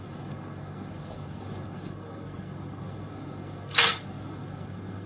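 Steady low hum of room tone, with a single short, sharp click about three and a half seconds in.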